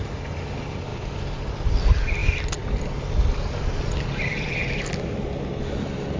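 Steady low motor hum, with bouts of rumbling and a few light clicks.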